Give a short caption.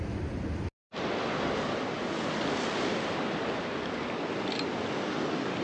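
Ocean surf washing on rocks, with wind on the microphone.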